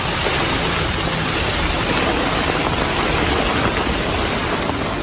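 Heavy rain falling on a tent and the forest floor around it: a steady, loud hiss of downpour.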